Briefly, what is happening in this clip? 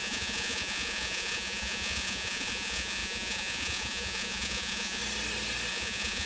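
Thermwood CNC router spindle running at speed while machining a block. Its steady machine noise holds a constant low hum and several high steady tones over a hiss, without change.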